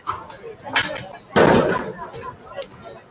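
Scattered faint voices with a sudden loud bang about one and a half seconds in that dies away within half a second.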